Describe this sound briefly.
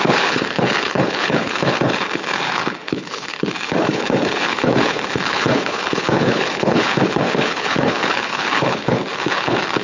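Fireworks going off.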